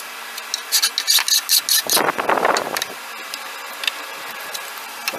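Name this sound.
file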